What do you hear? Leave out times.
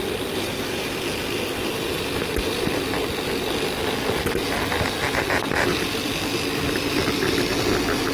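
Z scale model freight train with diesel locomotives and tank cars running on the layout: a steady faint whir with irregular sharp clicks of the small wheels passing over rail joints, coming in clusters.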